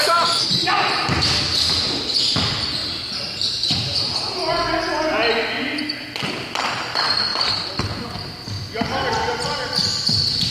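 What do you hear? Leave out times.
Basketball game sounds in a large gym: a basketball bouncing on the court floor amid shouts and hand claps, with the echo of the hall.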